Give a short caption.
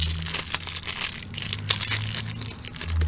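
Clear plastic cellophane wrapper crinkling and crackling as it is pulled open by hand to free a lipstick tube.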